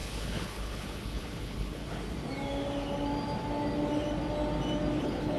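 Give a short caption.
Merseyrail Class 508 electric train at an underground platform.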